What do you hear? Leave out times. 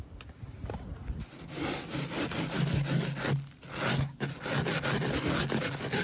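Hand brushing and wiping snow off the face of a trail map sign close to the microphone.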